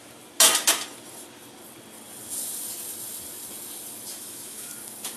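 Metal cookware clattering on a steel gas-stove top as a frying pan is set on the burner: a loud double clank about half a second in, then a soft steady hiss and a small click near the end.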